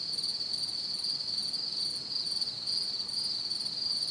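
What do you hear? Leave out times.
Crickets trilling: a faint, steady, high-pitched insect chorus.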